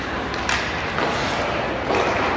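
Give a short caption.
Ice hockey play in an echoing rink: several sharp knocks of sticks and puck, with skates scraping the ice and voices in the background.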